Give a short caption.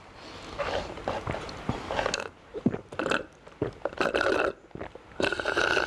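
Drink slurped through a straw from a plastic cup in several separate pulls with short breaks between them, drawing up the last of the drink as the cup empties.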